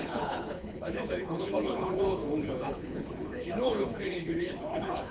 Namur, Belgique - Bar terrace
Near the train station, people are sitting on the terrace and speaking loudly. During this time, we guess a good-natured discussion. Namur is a warm city.
Namur, Belgium, 23 November